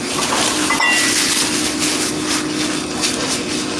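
A single light clink of a metal utensil against a ceramic dinner plate about a second in, with a short ring, over quiet room tone with a faint steady hum.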